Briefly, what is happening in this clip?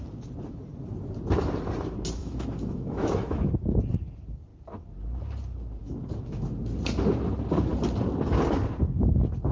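Car rolling slowly along a paved driveway: a low rumble of engine and tyres with wind buffeting the microphone.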